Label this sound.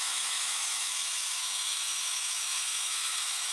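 jigsaw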